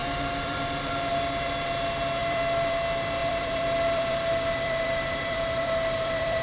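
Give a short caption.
Sanyo Denki San Ace 60 48-volt high-RPM cooling fan running under automatic temperature control: a steady whine over a rush of air. Its pitch sinks slightly as the controller lowers the fan's speed while the temperature drops.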